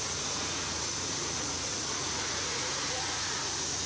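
Pressure washer jet spraying water onto a bicycle, a loud steady hiss over the low hum of the washer's motor running.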